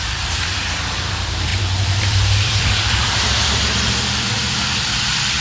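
Light rain falling as a steady hiss, with a passing vehicle's engine hum and tyre noise on the wet road swelling about one and a half seconds in and slowly fading.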